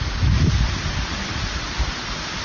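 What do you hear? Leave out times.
Outdoor breeze: a steady hiss with low gusts buffeting the microphone a few times.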